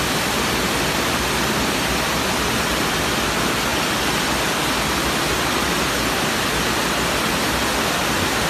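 Small woodland waterfall and the rocky creek cascading below it: a steady, even rush of water.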